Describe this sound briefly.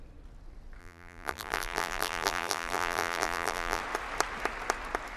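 Spectators applauding.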